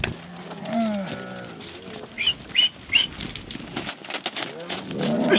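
Dromedary camels in a moving herd, one giving a long low moaning call about a second in and another near the end, with three short high chirps in between. The herder's "ush" driving call comes at the very end.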